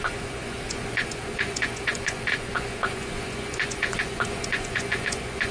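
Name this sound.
ticking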